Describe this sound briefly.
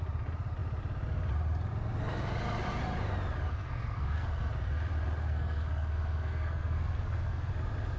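Motor vehicle running steadily along a road, with a heavy low rumble underneath.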